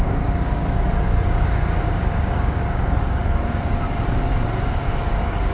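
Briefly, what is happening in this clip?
Motorcycle riding through slow traffic: its engine running under wind rumble on the camera's microphone, with a steady thin whine over a low rumble.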